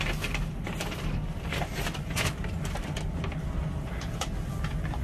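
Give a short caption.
Steady low hum inside a KTX high-speed train carriage, with scattered clicks and rustles from people walking down the aisle and handling a paper bag.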